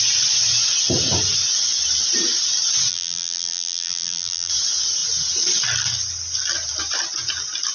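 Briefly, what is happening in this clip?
Chopped vegetables sizzling in a hot metal wok.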